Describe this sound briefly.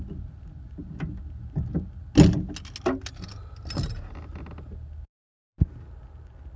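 Metal wrench clicking and clinking on the nut of a car's rear shock absorber top mount as the nut is worked tight, in irregular strokes.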